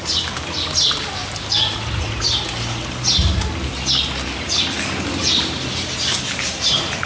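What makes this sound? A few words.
bird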